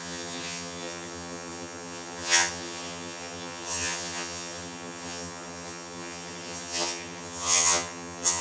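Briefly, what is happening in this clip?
Metal spoon stirring and scraping paneer bhurji around a metal kadai.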